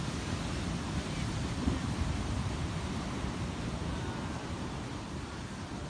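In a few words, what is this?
ocean surf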